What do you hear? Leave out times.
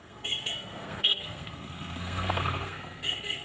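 A motorcycle comes up and passes by.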